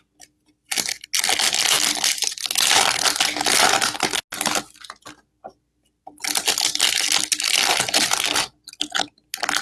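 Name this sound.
card pack wrapper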